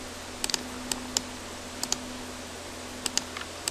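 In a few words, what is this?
computer mouse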